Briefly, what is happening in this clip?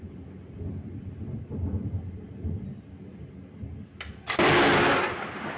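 Thunderstorm: thunder rumbling on and off.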